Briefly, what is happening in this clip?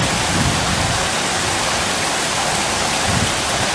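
A small waterfall pouring in a sheet over a rock ledge into a stream pool, making a steady rushing splash.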